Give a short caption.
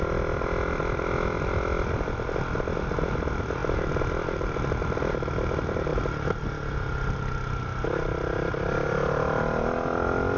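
Small motorcycle engine running under way.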